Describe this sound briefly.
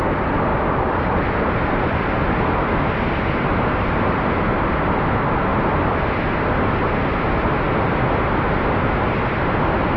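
Steady rush of wind over the onboard camera mixed with a faint steady whine from the electric motor and propeller of a RiteWing Mini Drak flying wing in fast flight.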